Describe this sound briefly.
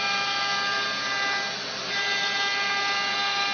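Chencan 3023 CNC machining centre's router spindle cutting outlines into a white sheet: a steady high machine whine over cutting noise that swells and eases as the bit moves.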